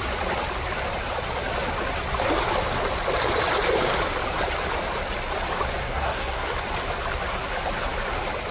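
Shallow gravel creek flowing steadily, with chum salmon thrashing and splashing at the surface in the shallows, loudest about two and a half to three and a half seconds in.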